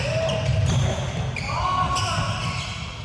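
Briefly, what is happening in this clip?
Badminton being played in a sports hall: repeated sharp racket strikes on the shuttlecock and footwork thudding on the wooden court floor, with players' voices in the background.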